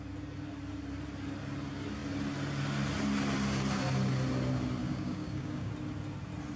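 A motor vehicle passing by: a steady engine hum with a rushing noise that swells to its loudest about halfway through, then fades. A brief knock near the end.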